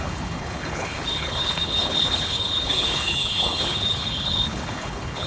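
Floodwater rushing along a flooded street. A steady high-pitched tone joins it from about a second in until near the end.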